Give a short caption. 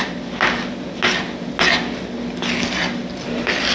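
A metal spoon mixing chipa dough in a bowl.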